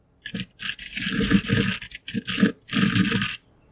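Computer keyboard typing, a few separate keystrokes and then two long runs of rapid keystrokes that blur together into a scrubbing clatter.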